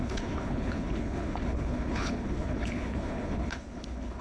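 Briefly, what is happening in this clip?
Close-miked biting and chewing of Cadbury Dairy Milk chocolate.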